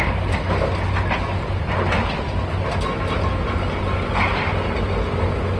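High-reach demolition excavator running with a steady low engine hum while its jaws break into a concrete building, with irregular cracks and crunches of breaking concrete and falling debris, the loudest about two seconds in and about halfway through.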